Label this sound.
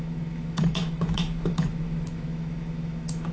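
computer keyboard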